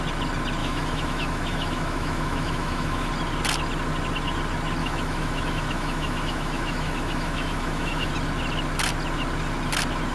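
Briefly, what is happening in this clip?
Steady low hum and hiss with a few faint, isolated clicks.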